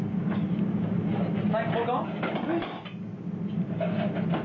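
Restaurant kitchen during service: plates, pans and cutlery clattering in short knocks over a steady low hum, with indistinct voices about two seconds in and again near the end.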